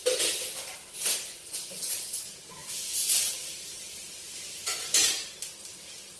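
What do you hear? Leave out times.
Food sizzling in a frying pan on a gas burner, with a wooden spatula scraping and knocking against the pan as it is stirred, in irregular strokes.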